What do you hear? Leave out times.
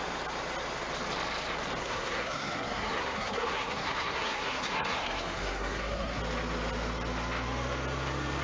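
Heavy diesel truck engine idling steadily.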